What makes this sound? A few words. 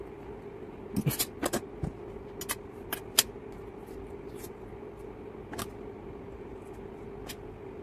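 keyboard parts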